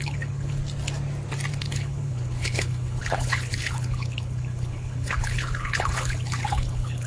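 Water trickling, with small irregular splashes and drips over a steady low hum.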